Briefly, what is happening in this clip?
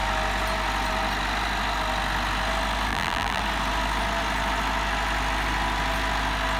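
Massey Ferguson 385's four-cylinder diesel engine running steadily under load as the tractor pulls a tine cultivator through the soil.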